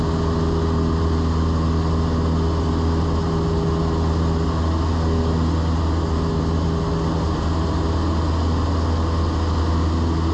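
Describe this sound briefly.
Cessna 172's piston engine and propeller running steadily in flight, heard from inside the cabin as an even low drone with airflow hiss.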